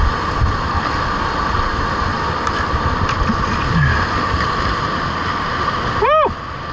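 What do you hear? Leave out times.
Whitewater rushing around a kayak on a river wave, with low splashing thumps against the boat.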